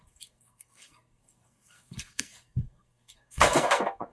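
A few soft thuds, then a brief scuffing rustle about three-quarters of the way in, as a person moves on hands and knees across a carpeted floor.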